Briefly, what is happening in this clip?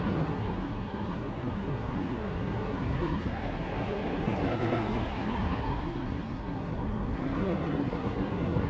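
Small sea waves breaking and washing over sand and boulders at the shoreline: a steady rush of surf that swells louder with each incoming wave.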